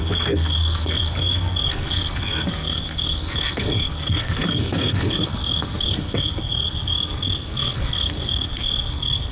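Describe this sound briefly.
Crickets chirping in a steady, evenly pulsing rhythm, with scattered sharp clicks and knocks from a raccoon eating at a food bowl.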